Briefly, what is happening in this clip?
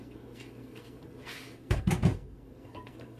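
Kitchen utensils and cookware being handled while bread-cube stuffing is stirred in a pot.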